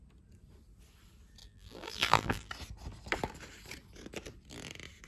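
A page of a picture book being turned by hand: paper rustling and flapping, starting about two seconds in, with two crisp louder snaps of the sheet, then dying away near the end.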